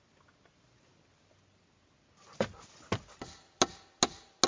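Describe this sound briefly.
Hammer blows fixing a metal strap hinge to a wooden gate and post.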